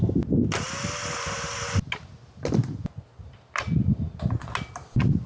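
Sharp plastic clicks and knocks from handling the weather station's sensor array housing, some five separate clicks. About a second in, a short steady whir lasts a little over a second.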